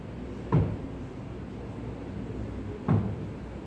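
Shoes stamping on a stage floor in a formal march: two heavy thumps, one about a second in and one near three seconds in.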